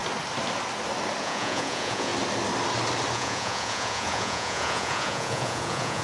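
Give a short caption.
Hornby OO gauge Class 43 HST model train running around a layout track: a steady rushing rumble of the wheels and motor on the rails.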